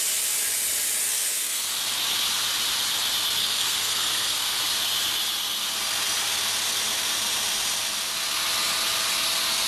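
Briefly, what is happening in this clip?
Excavator-mounted diamond wheel saw cutting concrete under water spray: a loud, steady hissing grind over the hum of the machine's engine. The sound changes abruptly several times.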